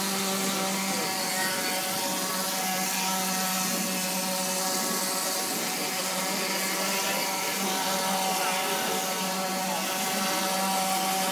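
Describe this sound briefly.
Plaster spraying machine and its spray gun at work.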